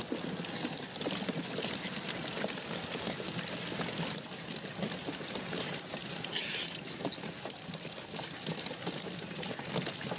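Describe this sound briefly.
A mass of live fish flapping and thrashing on the floor of a shallow plastic tub, a dense, steady crackle of wet slaps and splashes. A steady low hum runs underneath.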